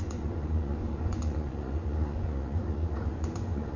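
A few light, irregular clicks from typing a command on a Raspberry Pi's 7-inch touchscreen on-screen keyboard, over a steady low hum.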